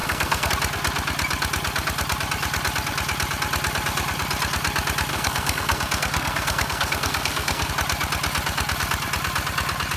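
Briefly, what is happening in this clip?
Hinota HG Gold 155 DI walking tractor's single-cylinder diesel engine running steadily under load while pulling a disc plough through dry soil, with a fast, even pulse.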